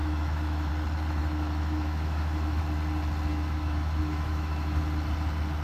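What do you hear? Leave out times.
International Harvester 856 Wheatland tractor's six-cylinder engine running steadily under load as it pulls a Vermeer 5400 Rebel round baler through the hay windrows.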